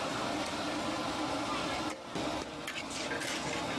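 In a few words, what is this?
wok stir-frying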